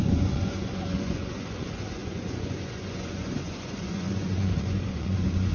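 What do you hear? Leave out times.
Heavy engine of a harvesting machine running steadily.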